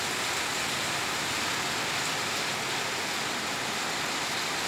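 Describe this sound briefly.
Heavy rain pouring down onto a wet road: a loud, steady hiss that holds unchanged throughout.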